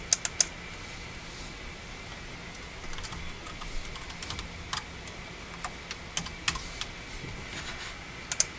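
Computer keyboard being typed on, keystrokes coming in short scattered runs with pauses between, over a faint steady high-pitched whine.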